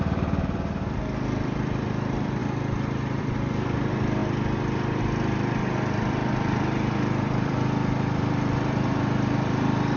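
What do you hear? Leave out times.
Riding lawn tractor's engine running steadily and loud.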